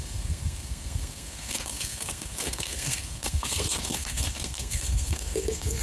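Close, irregular crackling and rustling, a quick run of sharp clicks that starts about one and a half seconds in and eases off near the end.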